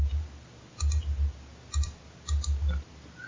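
Computer mouse button clicking faintly several times at irregular intervals, some clicks in quick succession.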